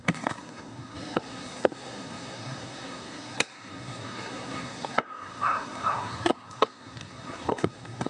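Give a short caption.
Hatchet blows splitting firewood into kindling on a wooden chopping block: sharp, irregular knocks and cracks of steel into wood, with split pieces clattering down. Small birds chirp in short high runs in the background.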